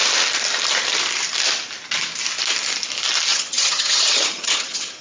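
Clear plastic parts bag crinkling in the hands as it is opened and small hardware is picked out of it, in irregular crackles that die away near the end.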